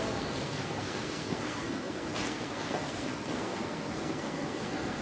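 Steady indoor background hum with a couple of faint clicks near the middle and a faint, thin high tone in the second half.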